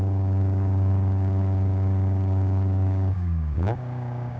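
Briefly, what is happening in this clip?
Exhaust note of a 1983 Toyota AE86 Sprinter Trueno with a swapped-in AE111 20-valve 4A-GE four-cylinder on individual throttle bodies, heard from the rear bumper through an RS Harada single-tail muffler.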